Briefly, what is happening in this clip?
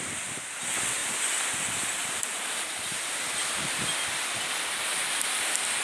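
Steady rushing of sea surf and wind.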